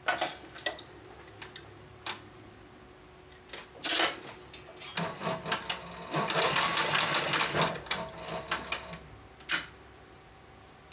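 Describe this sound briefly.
Heavy-duty cylinder-arm leather sewing machine, fitted with a holster plate and feed dog, stitching through thick leather in a rapid run of needle strokes. A few sharp clicks come first.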